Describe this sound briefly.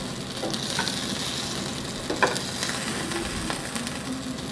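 Breadcrumb-coated vegetable cutlets shallow-frying in oil in a pan, with a steady sizzle. A few light clicks of a wooden spatula and a steel slotted spoon against the pan break through it.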